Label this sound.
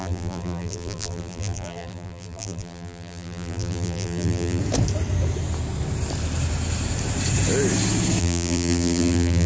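car engine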